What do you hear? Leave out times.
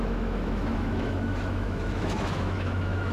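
A heavy vehicle on the move: steady engine and road rumble whose low hum shifts in pitch now and then, with loose rattling and clanking throughout.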